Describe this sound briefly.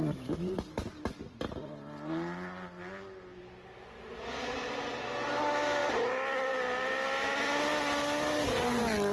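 Rally cars at full throttle passing one after another on a gravel stage, about three in turn. Each engine note climbs and drops in steps through the gear changes as it comes up, goes by and fades.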